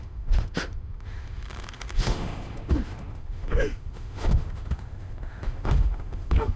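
A series of about ten irregular heavy thuds and knocks at uneven intervals, a few of them trailing a short falling squeak or creak.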